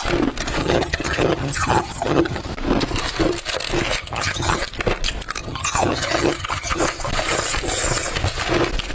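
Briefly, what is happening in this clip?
Chips of hard balloon ice crunched and chewed between the teeth close to the microphone, many sharp crunches in quick succession.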